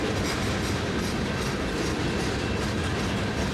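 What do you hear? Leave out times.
A BNSF freight train's tank cars and covered hopper cars rolling past at speed: a steady rumble.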